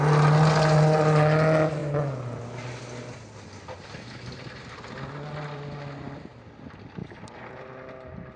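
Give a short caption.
Rally car on a gravel special stage passing at speed.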